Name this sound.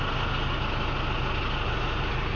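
tractor engine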